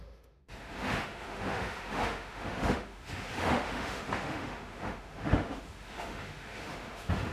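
A duvet rustling and swishing in repeated sweeps as it is gathered, shaken out and spread over a bed, starting about half a second in, with a couple of soft thumps.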